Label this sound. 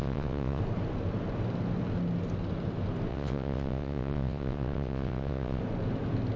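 car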